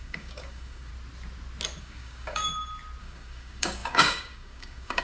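Metal clinks and clatter from a drum brake backing plate being worked off a motorcycle's front wheel hub: a few light clicks, one short metallic ring near the middle, and louder rattling clatters about three and a half seconds in and again near the end.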